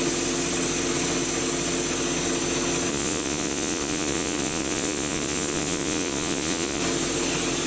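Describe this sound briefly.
Air compressor running steadily to feed a drywall texture hopper gun, with the hiss of air and orange-peel mud spraying from the gun.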